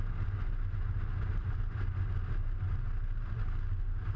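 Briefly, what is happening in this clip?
Audi A3 driving, heard from a camera mounted on the outside of the car beside the front wheel.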